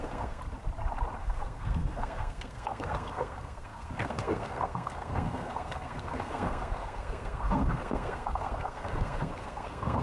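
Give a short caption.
Paddling a plastic folding kayak: irregular paddle strokes splashing and water slapping against the hull.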